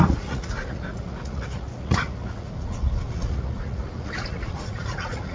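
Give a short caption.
A dog panting on a hot day, a run of short breathy puffs.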